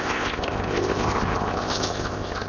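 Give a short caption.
Wooden spoon stirring thick crawfish étouffée in a large aluminium pot, the sauce sloshing and bubbling.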